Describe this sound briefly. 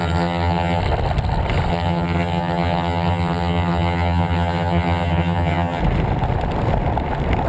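Steady rush of wind buffeting the microphone of a camera mounted on a moving bicycle, with the bike's tyres rolling on asphalt.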